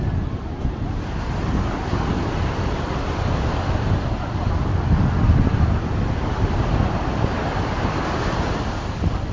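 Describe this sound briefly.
Wind buffeting the microphone in uneven gusts, over a steady rushing background noise.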